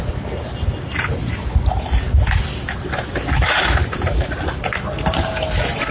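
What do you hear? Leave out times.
Irregular low rumble of wind and handling on a handheld phone microphone, with scattered faint clicks and short hissy bursts.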